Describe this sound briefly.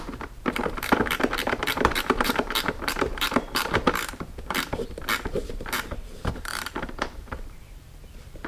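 Hand ratchet with a 7/16 socket clicking in quick, uneven runs as fasteners in the Tour-Pak are tightened.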